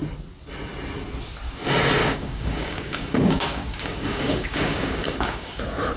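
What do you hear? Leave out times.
Scattered thuds and knocks of a person stepping through a doorway.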